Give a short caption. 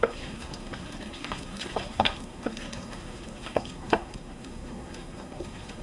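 A spatula stirring a thick cream-cheese dip in a ceramic mixing bowl.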